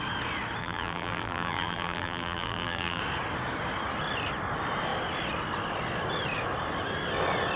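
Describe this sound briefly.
Many birds calling at once: a dense, continuous chatter of short, falling calls over a steady rushing background.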